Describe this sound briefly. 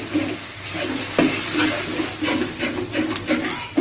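Long metal ladle stirring and scraping a thick spice paste around a black wok in repeated strokes, with a few sharp clicks of metal on the pan and a soft sizzle of the paste frying in oil.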